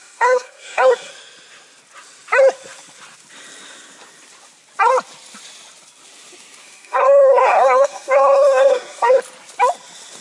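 Several hound dogs barking. First come single sharp barks a second or more apart. About seven seconds in, longer drawn-out bays overlap for a couple of seconds, followed by a few more short barks.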